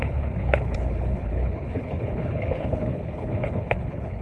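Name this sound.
jeep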